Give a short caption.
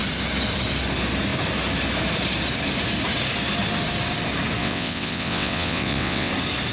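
A long ballast train of hopper wagons rolling slowly out of a rail yard: a steady rumble of wheels on the track with faint squealing from the wheels.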